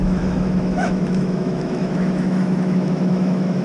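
Steady low hum of an idling boat motor, with a short click about a second in.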